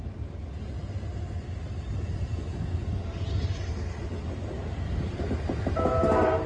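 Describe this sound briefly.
Amtrak GE Genesis locomotive's multi-note air horn playing a horn show.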